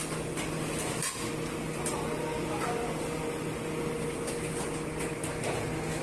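Scattered sharp clinks of china plates and metal serving ware being handled, over a steady low hum.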